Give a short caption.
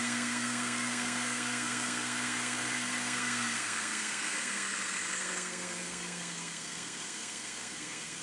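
KMG belt grinder with a two-horsepower motor on a variable frequency drive, running with a steady hum.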